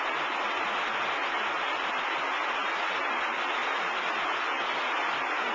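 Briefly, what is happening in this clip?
W & H tilt-tray sortation conveyor running.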